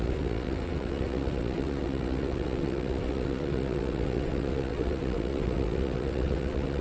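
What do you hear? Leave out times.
Steady drone of a 2022 New Flyer XD40 transit bus's Cummins L9 diesel engine and drivetrain, heard from inside the passenger cabin, with an even low hum that does not change.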